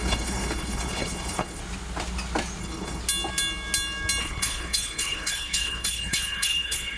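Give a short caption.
Strasburg Rail Road passenger coaches rolling past close by behind steam locomotive No. 90, their wheels clicking over the rail joints. The sound fades as the train draws away.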